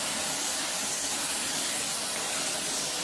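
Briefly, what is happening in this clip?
Dyson vacuum cleaner running steadily as it sucks over carpet: a constant rushing hiss of airflow with a steady motor whine.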